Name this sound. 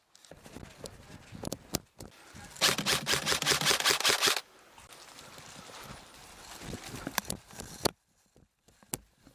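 airsoft gun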